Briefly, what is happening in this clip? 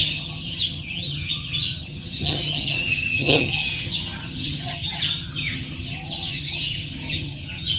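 Birds chirping: many rapid short chirps with a few falling calls now and then, over a faint low hum.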